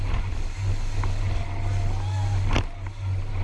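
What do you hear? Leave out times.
Boat motor running with a steady low drone, water rushing and splashing around the hull, and a few sharp knocks.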